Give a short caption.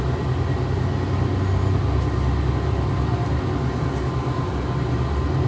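Small electric motor of a tumbler cup turner humming steadily as it slowly spins an epoxy-coated tumbler.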